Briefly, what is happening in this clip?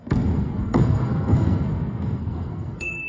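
Basketball bouncing on a sports-hall floor, dribbled in irregular thumps that ring around the hall.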